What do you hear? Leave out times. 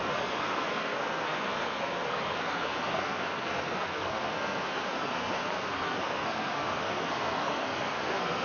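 Floodwater of a swollen creek rushing past trees and churning over rocks in a steady, unbroken wash of noise.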